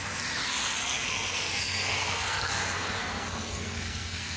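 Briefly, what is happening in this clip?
An aircraft passing overhead.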